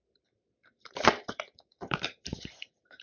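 Tarot cards being pulled from the deck and laid down on the spread: a few short, sharp card snaps and slaps, starting about a second in.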